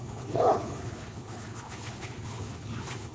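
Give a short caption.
A dog barking at squirrels.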